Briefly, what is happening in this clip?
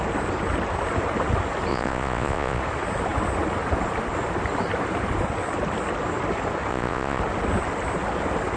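Water flowing steadily in a concrete irrigation canal, an even rushing noise, with a faint high-pitched steady buzz above it.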